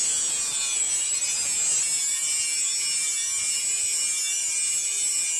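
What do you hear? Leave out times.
Handheld electric angle grinder with an abrasive disc grinding a steel knife blank cut from a chainsaw bar: a loud, steady high hiss of the disc on the steel over the motor's whine.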